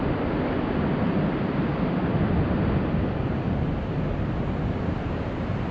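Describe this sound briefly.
Ocean surf washing steadily against rocks, with gusty wind buffeting the microphone as a low, uneven rumble underneath.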